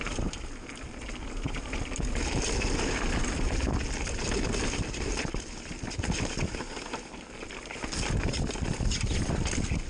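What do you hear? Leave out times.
Mountain bike descending a rough dirt trail: tyres crunching over dirt and stones, and the bike rattling and knocking over bumps, with wind buffeting the microphone.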